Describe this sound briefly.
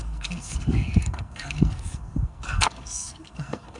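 Scattered metal clicks and clinks from a socket wrench and loose metal parts as a car's wiper motor and linkage are worked back into place by hand.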